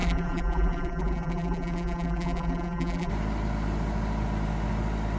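Hitachi crawler excavator's diesel engine running steadily, its note shifting slightly about a second in.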